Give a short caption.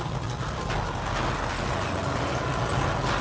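Earthquake shaking an office building: a loud, steady rumble that starts suddenly, with scattered clatters and rattles from the shaking room.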